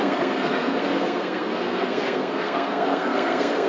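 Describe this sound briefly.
A pack of NASCAR K&N Pro Series V8 stock cars racing on a short oval. Their engines rise and fall in pitch as the cars go past and come off and back on the throttle through the turns.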